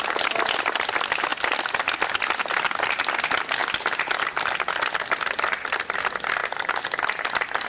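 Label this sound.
applause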